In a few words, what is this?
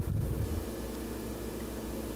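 handling noise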